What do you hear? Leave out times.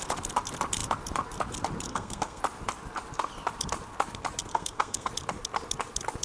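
Horse's hooves clip-clopping on a hard road under a rider, a quick, even rhythm of hoofbeats that keeps up without a break.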